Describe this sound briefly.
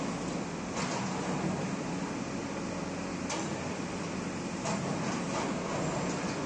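JCB JS290 tracked excavator working hard digging into broken rock: the engine and hydraulics run loud and steady under load, with the bucket grinding through the stone and an occasional sharp knock of rock against steel.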